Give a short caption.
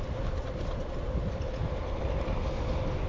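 Steady rush of wind buffeting the microphone while riding, with a constant hum from the moving bike.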